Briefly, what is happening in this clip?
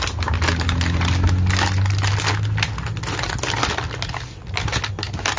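Thin clear plastic blister packaging crinkling and crackling as it is peeled and pulled away from a cardboard toy card, a dense run of irregular little clicks and rustles.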